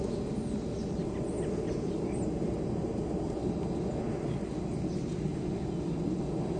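Steady low outdoor rumble with a few faint bird chirps over it.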